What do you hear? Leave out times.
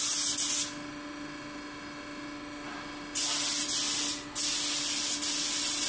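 DeVilbiss GTi Pro gravity-fed spray gun hissing with compressed air as blue 2-pack base coat is sprayed in long steady passes.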